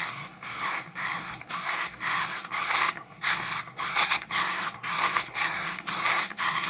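3D-printed plastic pen plotter with plastic gears and racks, running and drawing lines on a card. It whirs in short even strokes about twice a second over a low steady hum.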